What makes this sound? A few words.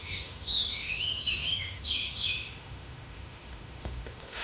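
bird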